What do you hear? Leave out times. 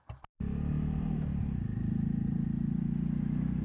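Small motorcycle engine idling through a homemade add-on silencer, a steel pot strapped over the exhaust outlet, giving an even, fast thudding beat meant to imitate a Royal Enfield Bullet.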